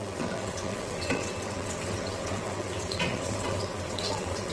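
Chopped garlic sizzling gently in oil in an aluminium wok as it is stirred with a wooden spatula, with a couple of light knocks of the spatula against the pan. The garlic is being lightly sautéed, not yet browned.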